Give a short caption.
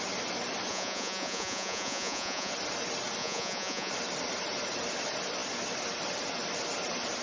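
Buckwheat flour milling plant running: a steady, dense machine noise.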